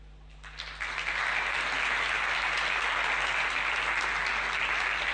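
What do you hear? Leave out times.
A brief hush.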